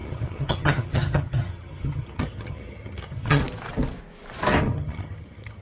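A run of hollow thumps and knocks from moving through a travel trailer, with a cluster of heavy thumps about a second in, two sharper knocks later, and a longer rush of noise near the end.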